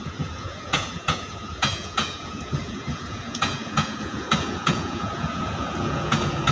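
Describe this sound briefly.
DEMU (diesel-electric multiple unit) train passing at speed: its wheels clack over rail joints in quick pairs, one pair per bogie, over a steady high tone and a rush of running noise.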